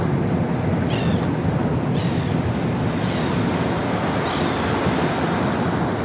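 Steady rush of wind and surf along a rocky shore, with four short high calls from gulls, about a second apart, in the middle of the stretch.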